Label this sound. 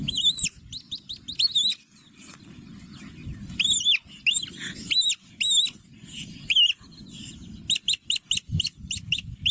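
fighting animals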